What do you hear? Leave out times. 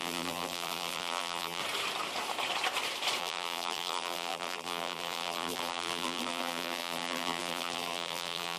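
Toyota Land Cruiser 4.5 VX engine pulling the truck along an off-road trail, its note rising and falling several times, over a constant rush of tyres through mud and water and wind on an outside-mounted microphone.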